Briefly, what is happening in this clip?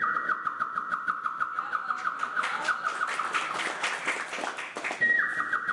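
A man imitating a bird with whistled trills into a microphone. Each long phrase starts on a high note, drops.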